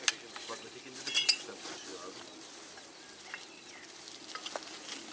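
Fishing gear being handled: a sharp click, then a cluster of metallic clinks and rustling near one and a half seconds in, followed by light ticks and crinkling as a plastic bag is rummaged.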